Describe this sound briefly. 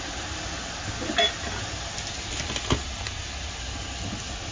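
Chicken goujons frying with a faint, steady sizzle in a pan. Over it come a few sharp clicks and knocks from a glass jar of gherkins being handled and its lid taken off.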